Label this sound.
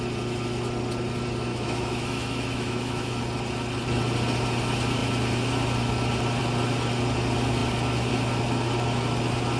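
motor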